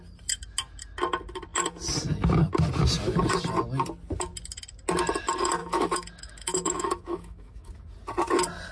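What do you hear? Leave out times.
Metal clinks, knocks and scrapes of an adjustable spanner being fitted to and worked on the sump plug of a Triumph Stag's oil pan, in irregular sharp clicks throughout.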